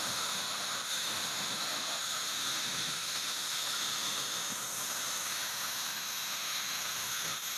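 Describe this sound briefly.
Electric hand planer running steadily, shaving a wooden plank: a continuous high, hissing whine of the spinning cutter head.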